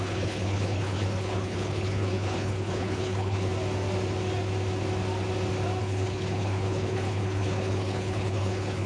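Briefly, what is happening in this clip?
Sawmill machinery running steadily: a loud, continuous drone with a constant hum that holds the same pitch throughout.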